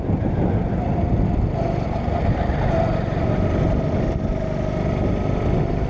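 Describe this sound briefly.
A 9 hp rental go-kart's single-cylinder engine running hard on track.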